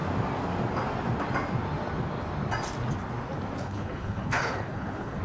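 City street background: a steady low rumble of traffic, with two short sharp knocks about two and a half and four seconds in.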